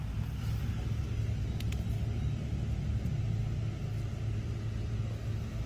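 A steady low machine hum over an even outdoor background noise, with one short click about two seconds in.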